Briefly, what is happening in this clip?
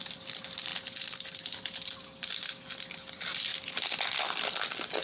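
Foil wrapper of a Topps Chrome baseball card pack being torn open and crinkled by hand.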